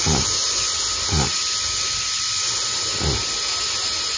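Compressed air at about 4000 psi hissing steadily out of a PCP air rifle's reservoir tube through a brass male mini quick-coupler. The tube is being emptied slowly and deliberately so that it is certain to be fully depressurised.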